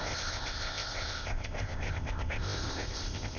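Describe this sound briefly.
A yellow plastic scratcher tool scraping the coating off a scratch-off lottery ticket in rapid back-and-forth strokes, with a few harder spells of scratching.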